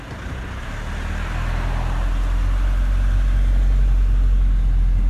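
Moving car heard from inside the cabin: a steady low rumble of road and engine noise that grows louder through the first few seconds, then holds.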